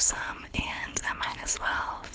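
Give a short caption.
A woman whispering into a close microphone, in short phrases separated by brief pauses.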